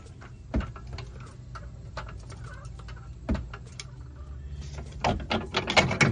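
Scattered clicks and knocks of metal parts and tools being handled while the transmission mount is worked loose, with a quicker run of clicks near the end, over a low steady hum.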